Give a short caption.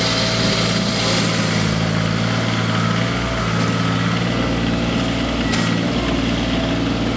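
Kioti CX2510 compact tractor's three-cylinder diesel engine running steadily as it works a front loader.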